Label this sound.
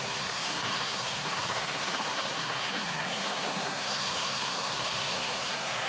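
helicopter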